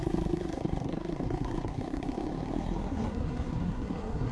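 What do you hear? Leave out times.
Sport motorcycle engine running under way, heard from the rider's seat with wind noise.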